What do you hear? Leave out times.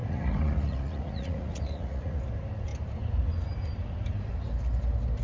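Steady low rumble of road traffic, with a few light metallic clicks as the fuel-line fitting is worked by hand onto the diesel injector.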